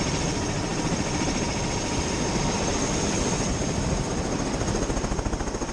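Helicopter running on the ground at close range with its rotor turning overhead: a steady high turbine whine over a dense wash of rotor noise, which turns more pulsing toward the end.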